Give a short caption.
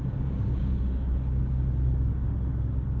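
The 2020 Maserati Levante GranSport's twin-turbo V6 is heard from the driver's seat through in-ear binaural microphones. It runs steadily under light load.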